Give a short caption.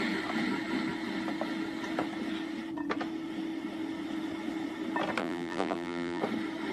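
Electric potter's wheel running with a steady hum while hands and a tool scrape and rub the clay of an upturned bowl.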